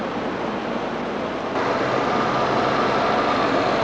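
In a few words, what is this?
vehicle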